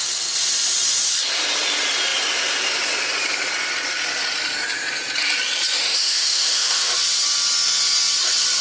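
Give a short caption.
Handheld electric marble cutter wet-cutting the edge of a marble slab: a continuous high grinding hiss with a motor whine.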